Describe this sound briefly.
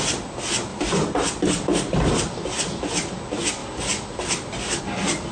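Paintbrush stroking sealer over decoupage tissue paper on a tabletop.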